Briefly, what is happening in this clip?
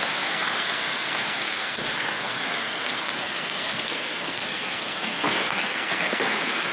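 Ice and drips falling through ice-coated tree branches.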